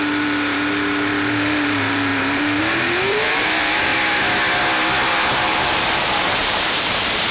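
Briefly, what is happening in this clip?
Pickup truck engine running at full throttle while pulling a weight-transfer sled down a dirt track.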